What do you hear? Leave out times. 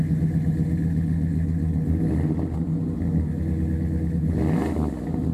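Cold start of a 2000 Dodge Ram 1500's 5.9 Magnum V8, heard at the exhaust tip through headers and a Jones muffler. The starter cranks briefly, the engine catches and runs with a deep, mellow exhaust note. Its pitch rises and falls several times before it settles into a steady idle.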